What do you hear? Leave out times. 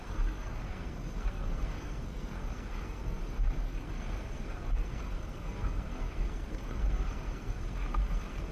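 Dragon boat paddles splashing and water rushing past the hull as the crew paddles, with wind rumbling on the microphone.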